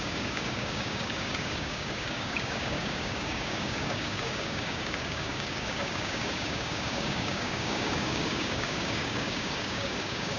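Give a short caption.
Strong wind and rain from Hurricane Sandy: a continuous, even rush of noise with small swells in the gusts.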